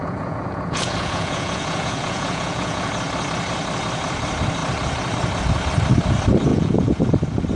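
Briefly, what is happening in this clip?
The dump truck's Cummins 8.3-litre six-cylinder turbo diesel runs at idle.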